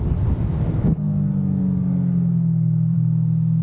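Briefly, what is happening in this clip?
Triumph Speed Triple 1200 RS's three-cylinder engine under spirited riding. The revs climb and fall continuously, with a few abrupt pitch changes at gear shifts.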